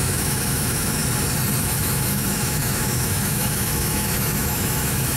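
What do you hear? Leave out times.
Steady hiss of a hot-air rework station blowing on a circuit board to desolder a surface-mount connector.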